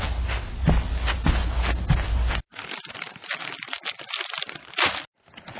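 Footsteps, a step about every 0.6 seconds, ending abruptly about two and a half seconds in. Fainter scattered noises follow, with one sharp sound near the end.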